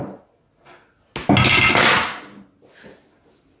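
A candelabra knocked over: a sudden loud clatter about one and a half seconds in, ringing on for about a second as it dies away.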